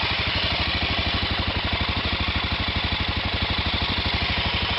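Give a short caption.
Aprilia Moto 6.5's single-cylinder four-stroke engine idling steadily, an even exhaust pulse with no revving.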